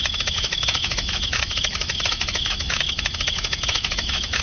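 Crickets chirping: a steady high trill with fast ticking underneath.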